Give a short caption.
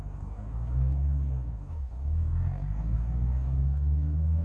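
Dodge Challenger Scat Pack's 6.4-litre HEMI V8 running with its mufflers deleted, heard from inside the car while driving.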